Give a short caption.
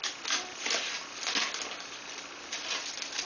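Electrical tape being unwrapped and peeled off a plastic fan-and-PVC-pipe assembly, in short irregular crackles and clicks.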